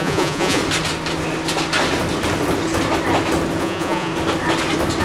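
Ohmi Railway 800-series electric motor car running along the line, heard from inside the passenger cabin: a steady hum under rail-joint clatter and irregular clicks from the wheels.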